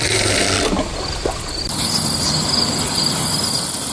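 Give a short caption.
Steady chorus of crickets and other insects, a high, evenly pulsing trill that runs on without a break.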